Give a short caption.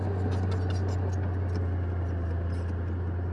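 Heavy diesel engine of earthmoving machinery running steadily with a low drone.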